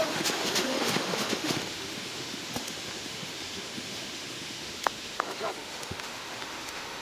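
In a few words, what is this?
footsteps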